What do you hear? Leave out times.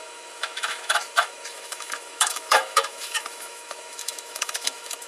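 Scattered metallic clinks, rattles and knocks of tools and mounting hardware as coilover shock absorbers are fitted into a VW Bug's rear suspension, in irregular clusters with short quiet spells between.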